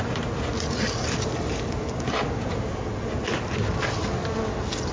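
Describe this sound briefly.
Honeybees buzzing faintly around a beehive, with several short knocks of the hive's outer cover being set and shifted in place on the box.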